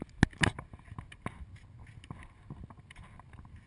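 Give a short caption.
Skis sliding over snow and ski poles planted in it, close on the microphone with wind noise.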